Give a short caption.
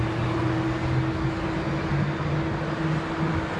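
Steady din of road traffic and a taxiing Boeing 787's jet engines at idle.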